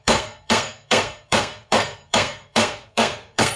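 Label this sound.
hammer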